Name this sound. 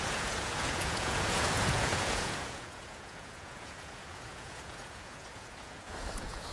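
noise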